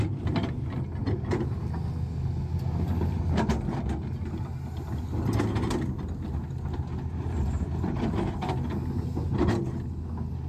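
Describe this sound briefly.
Hydraulic excavator's diesel engine running steadily while grading, with a few short knocks and clanks from the machine.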